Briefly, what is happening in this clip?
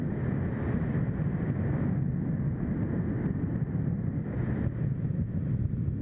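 Heavy wind noise buffeting the microphone of a camera on a moving motorcycle, over the motorcycle's engine running at road speed, its note stepping up and down in pitch as the speed changes.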